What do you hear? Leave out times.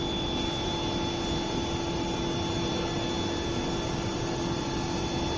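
Boeing 777-200ER trailing-edge flap drive running as the flaps extend: a steady mechanical whine with several fixed tones.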